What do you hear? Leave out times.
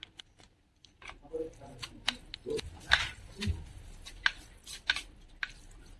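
Chopsticks clicking and scraping against a plate while mixing noodles with sauce: faint, scattered sharp clicks at irregular intervals.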